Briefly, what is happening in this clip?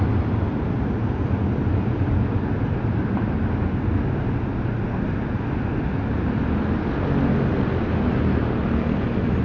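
Steady city traffic noise, a continuous rumble and hiss.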